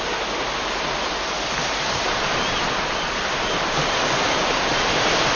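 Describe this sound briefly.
Ocean surf breaking and washing over a rocky shore: a continuous rush that swells and eases.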